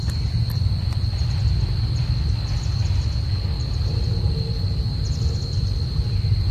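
Forest insects: a steady high-pitched drone with four short bursts of rapid, trilling chirps above it, over a low steady rumble.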